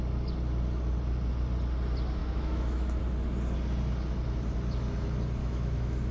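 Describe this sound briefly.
Steady low hum of a motor vehicle engine running close by, over general street traffic noise.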